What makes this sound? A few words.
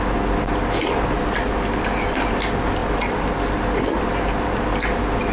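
spoon and bowl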